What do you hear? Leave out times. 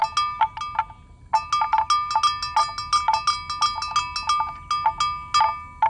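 A metal bell clanking in rapid, irregular strokes, each ringing on at the same pitch, with a few brief pauses.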